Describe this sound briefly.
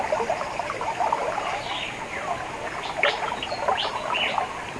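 Water splashing and lapping around a wooden canoe as it is paddled slowly through swamp water.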